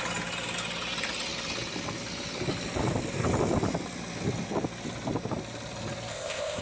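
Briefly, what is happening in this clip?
Massey Ferguson 241 DI tractor's diesel engine running steadily.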